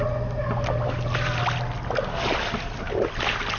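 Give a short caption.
Footsteps crunching and dry grass and brush rustling as someone pushes through tall dead weeds.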